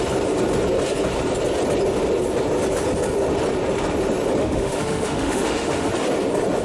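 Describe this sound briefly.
Jaffar Express passenger train running at speed over the Jhelum River bridge: a steady, loud rumble and clatter of coach wheels on the rails.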